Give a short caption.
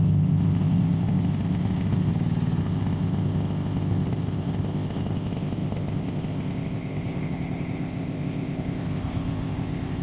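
Small air-cooled petrol engine of a self-propelled trencher machine running steadily at a constant speed, with no change in pace.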